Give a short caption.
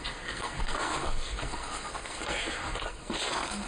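Cardboard box being handled and opened: cardboard scraping and rustling in several short stretches.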